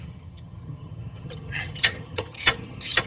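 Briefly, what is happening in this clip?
Ratchet wrench with a 21 mm socket clicking as it loosens the clutch hub nut on a mototaxi engine.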